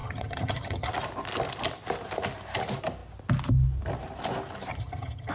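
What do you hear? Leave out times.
Trading-card packs in foil wrappers being pulled out of an opened cardboard box: a string of small clicks, taps and rustles.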